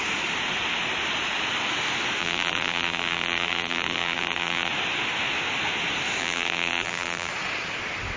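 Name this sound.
river rapids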